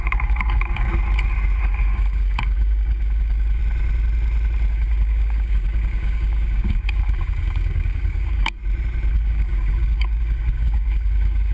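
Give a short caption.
Can-Am ATV engine idling steadily, heard from a camera mounted on the machine.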